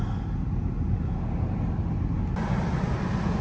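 A vehicle engine running, a steady low rumble heard from inside the cab.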